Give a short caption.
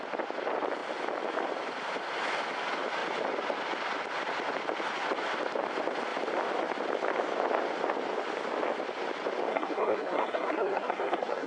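Steady rushing noise of wind and water around the car ferry Kuniga under way, with wind buffeting the microphone. The noise swells and eases slightly.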